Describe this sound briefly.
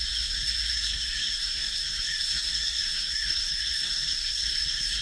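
Chorus of cicadas droning steadily, a constant high-pitched buzz.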